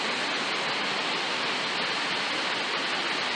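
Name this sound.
noise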